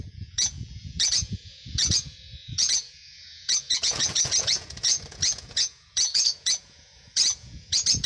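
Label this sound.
lovebird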